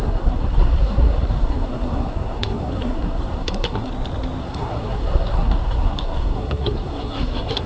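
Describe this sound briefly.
Uneven low rumble of wind buffeting an outdoor nest-cam microphone, rising and falling in gusts.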